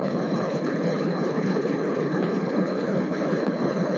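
FIREMAPLE Polaris pressure-regulated canister stove's gas burner running under a pot, a steady rushing hiss as the flame heats half a litre of water toward a boil.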